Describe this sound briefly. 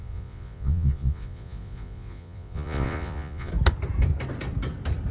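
A door being handled and opened.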